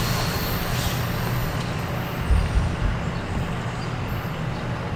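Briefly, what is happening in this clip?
Diesel-hauled commuter train rolling away, its low rumble slowly fading.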